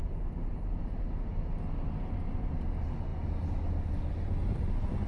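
Steady low rumble of road and engine noise inside a moving car, with one sharp click about four and a half seconds in.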